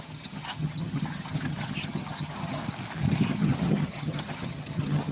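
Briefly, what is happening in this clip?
Hoofbeats of a horse loping around a barrel on a soft dirt arena.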